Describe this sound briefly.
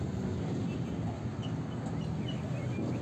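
Hino tanker truck pulling a fuel tank semi-trailer as it drives past, its diesel engine and tyres making a steady low rumble.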